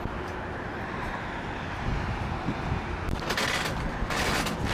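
Street ambience with a steady low traffic rumble. A few short knocks and two brief rustling noises come in the second half.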